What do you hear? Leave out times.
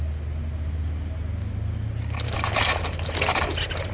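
A low steady wind rumble on the microphone.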